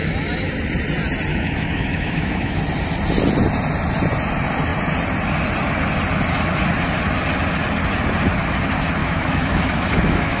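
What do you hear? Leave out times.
Combine harvester running as it cuts wheat: a steady engine-and-machinery drone, with a few brief louder bumps.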